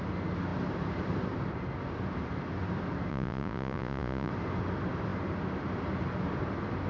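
A car driving at highway speed, heard from inside the cabin: a steady road and engine rumble with a low drone.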